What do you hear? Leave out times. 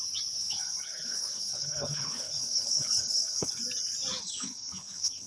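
A steady, high-pitched insect chorus, like crickets or cicadas, runs throughout. Faint, scattered bird chirps sound over it.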